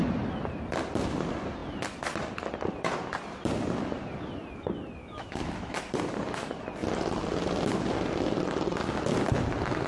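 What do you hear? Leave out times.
Fireworks display: repeated sharp bangs of bursting shells.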